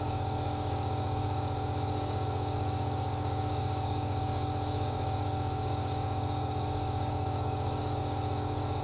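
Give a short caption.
Home nebulizer ('aerosol' machine) running steadily: a constant mechanical hum with a band of hiss on top.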